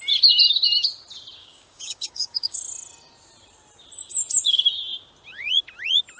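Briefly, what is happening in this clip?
Birdsong.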